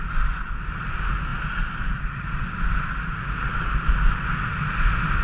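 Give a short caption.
Skis sliding and scraping over groomed piste snow during a downhill run, with wind rushing over the action camera's microphone: a steady hiss over a low rumble.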